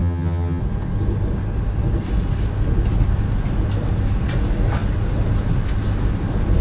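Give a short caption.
Inside a Lastochka (Siemens Desiro RUS, ES1) electric train: a steady low rumble with a faint steady hum and a few sharp clicks at irregular moments.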